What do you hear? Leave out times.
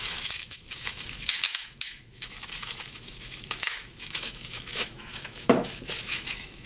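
Plastic bubble-wrap packaging crinkling and rustling as it is pulled off a small glass dropper bottle.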